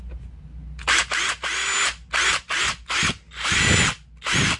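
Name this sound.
impact driver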